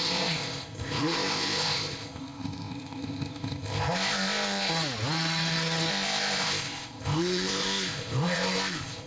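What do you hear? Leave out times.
Petrol long-reach hedge trimmer's small two-stroke engine revved up in repeated bursts while cutting a beech hedge.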